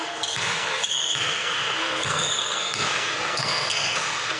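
A basketball bouncing on a hardwood court, with several short, high squeaks of sneakers on the floor as the players move.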